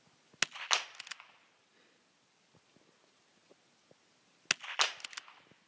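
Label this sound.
rifle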